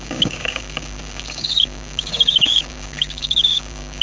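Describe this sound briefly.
Budgerigar chicks begging to be fed in the nest box.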